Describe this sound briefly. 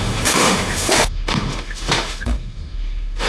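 Slingshot shooting: a few sharp snaps and hits.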